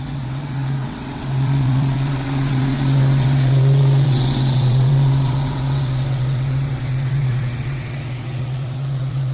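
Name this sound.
truck engine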